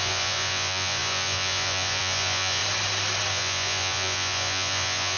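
Lathe with its chuck turning while a Bosch die grinder mounted on the cross-slide spins a pink grinding stone inside the chuck jaws, grinding the jaws true: a steady, loud hum with hiss. The stone is hardly removing any more metal, a sign that the jaws are almost ground in.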